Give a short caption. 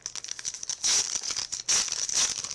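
Trading-card pack wrapper crinkling as it is torn open and handled, in several loud bursts of rustling.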